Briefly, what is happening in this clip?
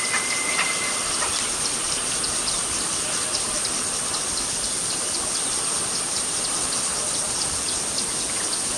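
Steady high-pitched chorus of insects in the bush, with birds calling over it.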